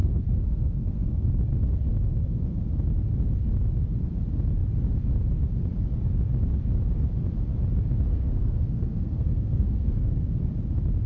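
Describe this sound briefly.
A loud, steady low rumble with no clear pitch or rhythm, its weight in the deep bass.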